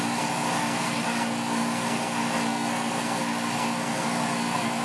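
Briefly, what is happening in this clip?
Car engine running loudly at a steady, held speed. It starts suddenly and keeps an even tone throughout.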